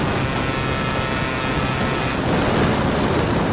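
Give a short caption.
Brushless electric motor and propeller of an E-flite Timber X RC plane in flight: a steady hum under wind rush.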